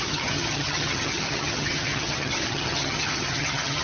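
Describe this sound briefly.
Heavy rain pouring down steadily in a thunderstorm.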